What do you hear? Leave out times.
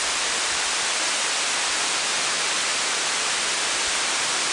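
Tall waterfall plunging down a cliff face into a pool: a steady, dense rushing hiss of falling water.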